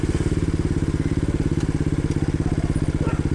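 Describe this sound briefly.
KTM Duke motorcycle's single-cylinder engine running steadily while riding along, heard from the bike.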